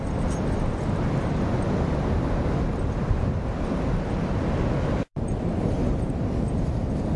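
Steady rushing roar of ocean surf mixed with wind rumbling on the microphone. It breaks off completely for a split second about five seconds in.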